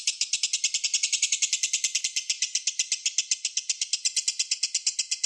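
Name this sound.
lovebird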